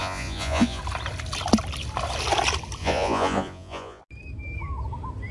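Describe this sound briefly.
A person walking through tall grass: a rustling swish with crackles.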